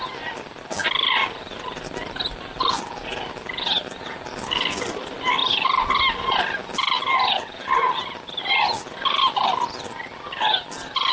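A flock of common cranes calling in flight, many short overlapping calls from several birds, thickest about halfway through.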